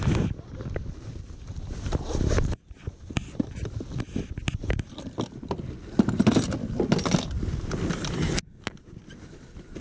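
Irregular clicks, knocks and rustling from gear being handled in a small boat, over the rumble of wind on the microphone.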